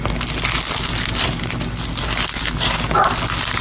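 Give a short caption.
Foam-bead slime (floam) squeezed and kneaded by hand.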